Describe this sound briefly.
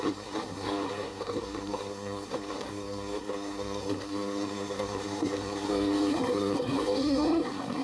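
Sony CXA1619 receiver board on the shortwave band putting out static with a steady buzzing hum and occasional crackles: noise on the band caused by electromagnetic interference.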